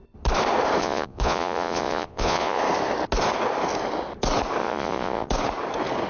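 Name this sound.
pistol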